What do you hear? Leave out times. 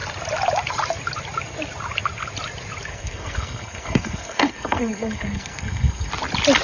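Hands sloshing and splashing in shallow stream water while groping among roots for snails, broken by a few sharp knocks.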